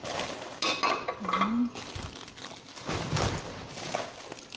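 Plastic bubble-wrap packaging crinkling and rustling, with scattered sharp clinks of dishware as wrapped plates are handled. A brief vocal sound about one and a half seconds in.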